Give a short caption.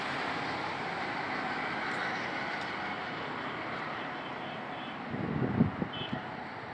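Steady hum of road traffic.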